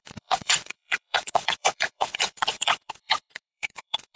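Typing on a computer keyboard: an uneven run of keystroke clicks, about five a second.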